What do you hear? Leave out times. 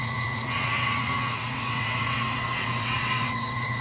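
A small electric rotary tool running with a steady high whine as a red grinding disc works the enamel of a cloisonné earring. Its pitch dips and wavers slightly as the piece is pressed against the disc and eased off.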